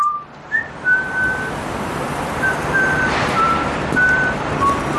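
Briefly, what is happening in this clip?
A person whistling a short tune of about nine brief notes, heard over steady traffic and street noise.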